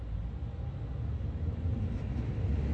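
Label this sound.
freight train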